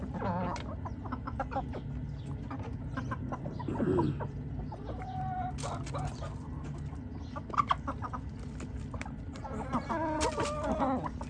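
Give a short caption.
A flock of chickens clucking and calling while feeding.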